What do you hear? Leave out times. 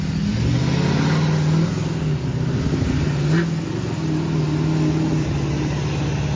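Lifted pickup truck's engine running hard under throttle as the truck turns tightly enough to lift a front wheel off the ground.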